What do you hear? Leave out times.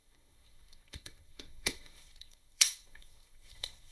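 Small sharp plastic clicks and taps from a Nokia 6290's parts being handled and pressed into place during reassembly.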